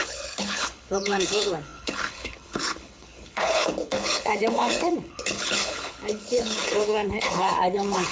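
A metal spoon stirring and scraping a thick, grainy adadiya mixture in a large aluminium pot, with repeated scrapes and clinks against the pot's sides.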